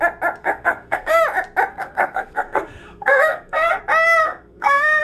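Chicken clucking in a quick run of short calls, each rising and falling in pitch, then one long held call near the end.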